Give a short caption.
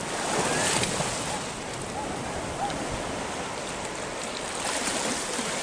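Shallow surf washing and splashing around a person sitting in the water, swelling and ebbing in repeated surges, with some wind buffeting the microphone.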